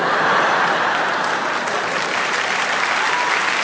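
Large live audience applauding, a dense steady clapping that starts right away and keeps up throughout.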